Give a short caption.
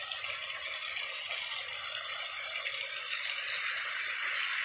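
Steady rush of a mountain waterfall, water falling onto rocks.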